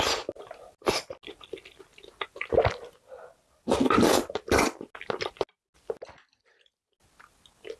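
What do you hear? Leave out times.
A person eating spicy noodle and sujebi (hand-torn dough) soup from a spoon: slurping noodles and broth and chewing, in irregular bursts with short pauses.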